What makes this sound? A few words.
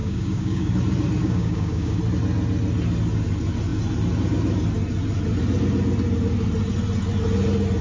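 vehicle engine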